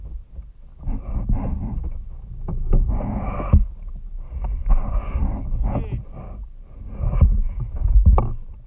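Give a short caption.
Water sloshing and slapping around a plastic fishing kayak, with many irregular knocks and thumps against the hull as a large kingfish is handled aboard.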